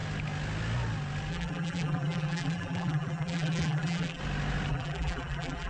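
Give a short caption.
Isuzu V-Cross pickup's diesel engine running steadily.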